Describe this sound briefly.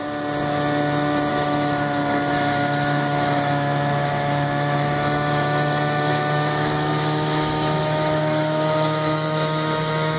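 Vintage Mercury Kiekhaefer KE4 7.5 hp two-stroke outboard motor running steadily under way, pushing a small boat.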